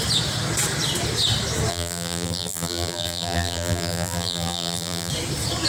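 Small birds chirping in the trees: many short, quick, falling chirps, one after another. A single sharp click sounds about two and a half seconds in.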